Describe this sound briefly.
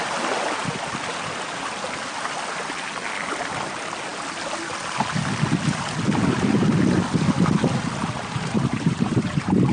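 Steady hiss of floodwater running over a street after a cloudburst.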